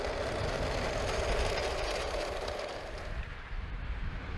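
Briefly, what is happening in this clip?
A car driving past at speed.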